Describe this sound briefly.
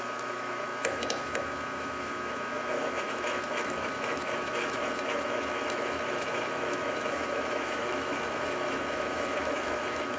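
PM-940M milling machine drilling tool steel with a 27/64-inch drill at slow spindle speed.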